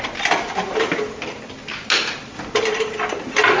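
A few small clicks and knocks as a microscope's power plug is pushed into a lab-bench outlet, with one sharp click about two seconds in. This is the little click heard as the microscope went in, when the other microscopes on the circuit cut out.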